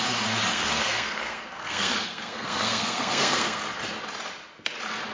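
Hand-cranked shop vac hose reel winding the hose back in: a continuous rubbing, rushing noise of the hose being drawn in and wound onto the reel, swelling and fading with the turns of the crank. A single sharp click comes near the end.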